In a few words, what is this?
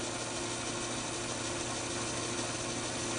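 lathe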